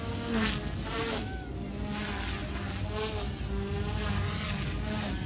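Eachine E120S direct-drive micro collective-pitch RC helicopter in flight: a high buzzing whine from its motors and rotors, its pitch rising and falling as the rotor load changes through 3D manoeuvres.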